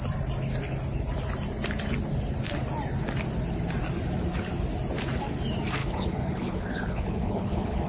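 Steady, faint chorus of insects, crickets trilling at several high pitches with a fine pulsing rhythm, with a few faint chirps and clicks over it.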